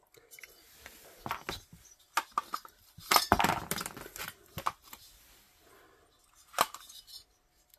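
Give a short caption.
Aluminium VW cylinder head being handled and turned over on cardboard.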